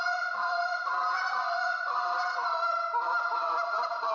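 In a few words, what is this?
goose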